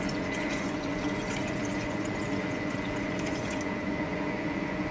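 Citrus juice pouring in a thin stream from a plastic tub into a stainless steel bowl, over a steady kitchen ventilation hum.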